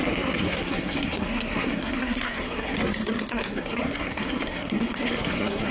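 Mountain bike rolling over a leaf-covered dirt trail: steady tyre noise on dirt and dry leaves, with scattered rattles and clicks from the bike over bumps and a quick run of clicks about three seconds in.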